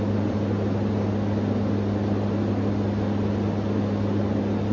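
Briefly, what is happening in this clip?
Steady drone of a KC-130J Hercules tanker's turboprop engines and propellers inside the cargo hold: a constant low hum under a broad rushing noise.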